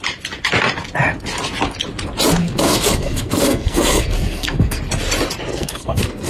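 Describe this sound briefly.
Close-miked eating sounds: wet chewing and lip-smacking, a dense run of quick irregular mouth clicks from people eating noodles and soft steamed buns.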